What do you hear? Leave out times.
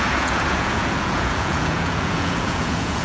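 Road traffic.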